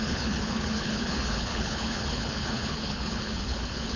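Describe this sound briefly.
Racing quad's engine running hard at speed, heard from the machine itself, under a steady rush of noise.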